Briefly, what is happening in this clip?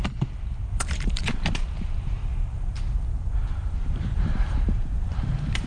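Wind rumbling on an outdoor action-camera microphone, with scattered sharp clicks and snaps throughout.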